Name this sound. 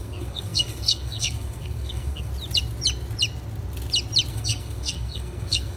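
chick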